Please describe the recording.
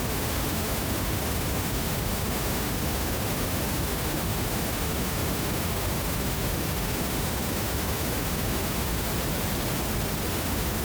Soundscapes > Nature
20250419 00h00-03h00 - Gergueil forest chemin de boeuf
2025, ambience, April, birds, Bourgogne-Franche-Comte, Cote-dor, country-side, field-recording, forret, France, Gergueil, H2N, nature, spring, windless, Zoom-H2N